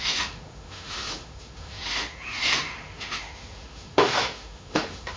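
Steel plastering trowel scraping and spreading cement mortar in about nine short scrapes, the loudest about three and a half seconds in.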